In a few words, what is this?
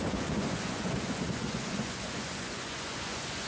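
thunderstorm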